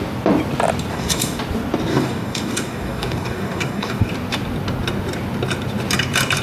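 Small, irregular metal clicks and taps of a bolt, nut and washer being handled and threaded by hand through a kart brake pedal and the master cylinder's pushrod. A few sharper clicks come about half a second and half a second in, and a quick cluster near the end.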